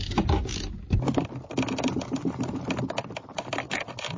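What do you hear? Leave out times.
3/8-inch ratchet driving a long extension, swivel and deep 12 mm socket, clicking in quick strokes as it works a brake booster mounting nut loose behind the pedal bracket.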